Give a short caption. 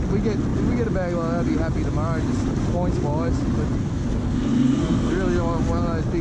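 Mercury OptiMax Pro two-stroke outboard running at speed, with water rushing past the hull and wind noise.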